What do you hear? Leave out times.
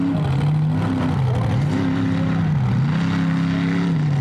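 Mega truck engines running hard, the pitch rising and falling over and over as they rev and ease off.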